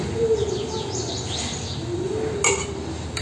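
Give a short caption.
A metal spoon clinks and knocks against a stainless-steel pot a few times as food is spooned onto raw spiced chicken pieces.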